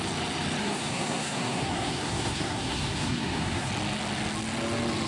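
Engines of several demolition derby pickup trucks running hard at once, a loud steady roar.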